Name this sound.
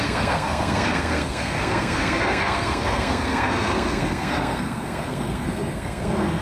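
jet airliner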